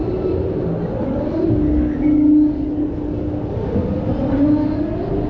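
Bobsled roller coaster car rolling slowly along its trough track into the station at the end of the ride, with a steady rumble and a low whine from the wheels that rises and falls in pitch.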